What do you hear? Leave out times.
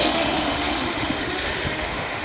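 Jet engine noise of a twin-engine Airbus airliner on final approach with its gear down.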